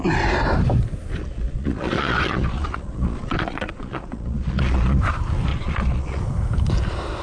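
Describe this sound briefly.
Handling noise in a plastic fishing kayak as a largemouth bass is worked out of a rubber-mesh landing net and laid on a measuring board.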